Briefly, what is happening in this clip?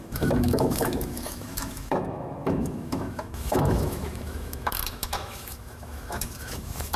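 Hand ratchet clicking in quick runs as the brake caliper's 3/8 Allen-head bolts are backed out, with knocks and clanks of metal parts and tools being handled.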